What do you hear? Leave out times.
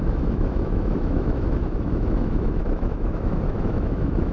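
Kawasaki Versys 650 motorcycle cruising steadily at road speed: its parallel-twin engine running under a constant rush of wind and road noise, with no gear changes or revving.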